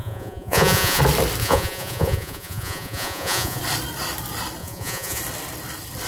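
Chocolate pancake flipped onto a hot non-stick frying pan: frying sizzle starts suddenly about half a second in, with a few knocks of the spatula against the pan over the next second and a half. The sizzle then carries on more quietly while the spatula presses the pancake.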